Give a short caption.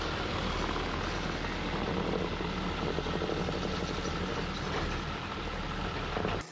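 Case TV450 compact track loader's diesel engine running steadily and close, with the broad mechanical noise of the machine working its forks.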